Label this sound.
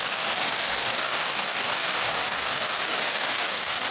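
rain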